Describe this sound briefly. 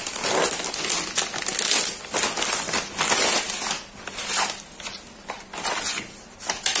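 Clear plastic packaging bag crinkling and crackling as hands handle and open it and pull a folded fabric curtain out, with irregular sharp crackles throughout.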